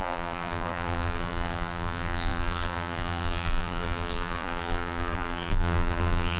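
Outdoor park background noise with scattered short bird chirps. A sharp click comes just before six seconds in, after which a low hum joins the background.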